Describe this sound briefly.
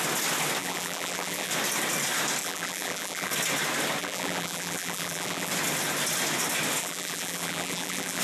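Heavy thunderstorm rain pouring and splashing onto nearby surfaces, a dense steady hiss with many sharp drop ticks.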